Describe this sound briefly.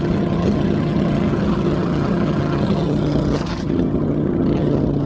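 Motorized snowboard's small engine running steadily.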